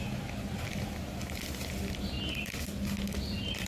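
Cappuccino coffee powder poured from a packet into a glass bowl: faint pattering with small crinkling ticks from the packet, busier from about two and a half seconds in, over a low steady hum.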